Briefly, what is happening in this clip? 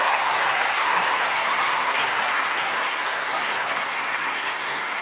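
Crowd applauding, slowly dying away.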